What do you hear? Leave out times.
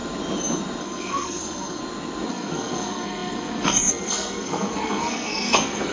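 Keio 7000 series field-chopper-controlled motor car running, heard from inside the car: the whine of its traction motors and gears rises slowly in pitch as the train gathers speed, over a steady rumble.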